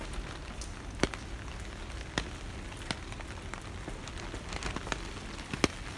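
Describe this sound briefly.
Rain falling on wet pavement: a steady patter.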